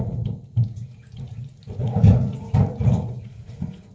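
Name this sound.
tap water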